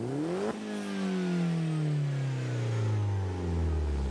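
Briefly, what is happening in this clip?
Vauxhall Corsa D SRi turbocharged petrol engine heard at the tailpipe of a Cobra Sport 3-inch stainless steel turbo-back exhaust with de-cat and resonated centre section.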